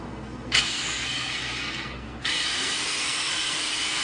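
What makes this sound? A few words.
angle grinder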